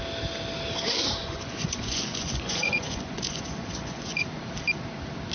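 Metal detector giving three short, high beeps, about three, four and a half and five seconds in: the target tone for more metal still in the dug hole. Faint soil rustling comes a second in.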